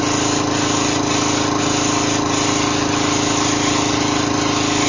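Airbrush spraying paint with a steady hiss, over the constant hum of the small air compressor that feeds it.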